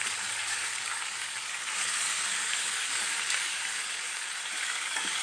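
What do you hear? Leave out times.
Marinated chicken pieces sizzling in hot mustard oil and ghee in a pan: a steady frying hiss, with a few faint clicks of the spatula turning the pieces.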